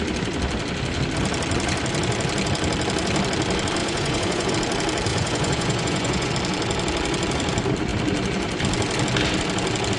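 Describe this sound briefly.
Sequin embroidery machine stitching sequins onto fabric.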